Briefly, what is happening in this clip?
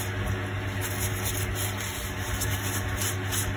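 Tissue paper rubbing and scrubbing over a plastic model figure, with soft rustling and handling noise, over a steady low hum.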